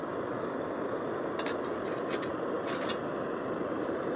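MSR Dragonfly white-gas stove burning at full output under a pot, a loud, steady rush that sounds like a jet engine. A few light metallic clicks from the pot lid come about one and a half and two and a half seconds in.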